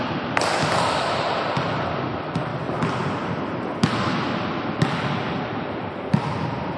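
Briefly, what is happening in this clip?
A basketball thudding and bouncing on a hardwood gym floor: about seven irregular hits, each ringing out in a long echo. A steady hiss runs underneath.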